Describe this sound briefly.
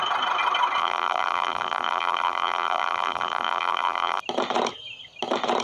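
Small electric motor of a toy tractor running steadily with a whirring drone.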